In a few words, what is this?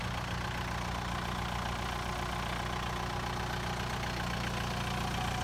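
tractor engine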